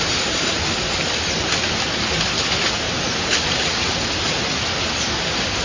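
Steady, even outdoor background hiss, with a few faint clicks and ticks over the first few seconds.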